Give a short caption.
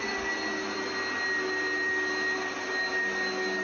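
Oreck XL upright vacuum cleaner running on carpet, with a steady high motor whine over crunchy suction noise. The level swells slightly as it is pushed back and forth.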